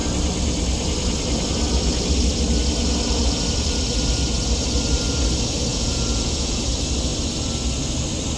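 A steady, high-pitched chorus of insects, continuous and unchanging, over a low rumble.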